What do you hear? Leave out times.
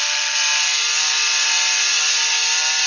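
Corded jigsaw sawing through a thick wooden board, running in three stretches.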